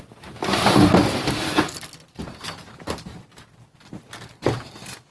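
Rustling and knocking from a camera being handled while someone clambers down a wooden play fort: a loud stretch of rustling about half a second in, then a few scattered knocks and clicks.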